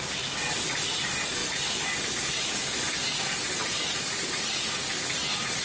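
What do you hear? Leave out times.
Glass-bottle rinsing and filling machine for beer and carbonated drinks running: a loud, steady hiss of spraying and air, with faint fine ticks.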